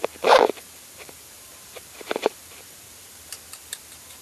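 An opossum rummaging among plastic bags and a tin can, making short crinkles and rustles of plastic. They are loudest about half a second in, with another cluster about two seconds later, then a few faint ticks.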